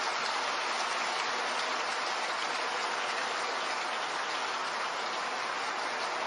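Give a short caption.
Steady applause from a large audience: many hands clapping at once, holding at one level.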